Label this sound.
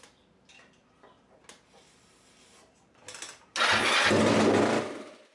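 motorcycle engine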